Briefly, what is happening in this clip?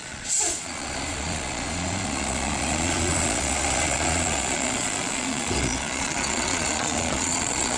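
Mack LEU garbage truck with a Labrie Expert 2000 side-loader body.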